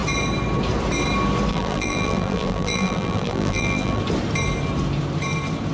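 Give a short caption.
EMD MP15AC diesel switcher locomotive running past at low speed.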